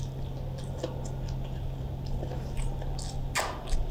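A person chewing food close to the microphone: wet mouth clicks and smacks, with one louder smack near the end.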